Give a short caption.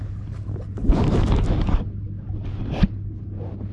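Three bursts of rustling and scraping handling noise.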